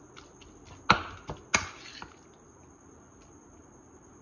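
Two sharp clicks of a spoon knocking against a small bowl, a little over half a second apart, about a second in, with a faint steady high whine underneath.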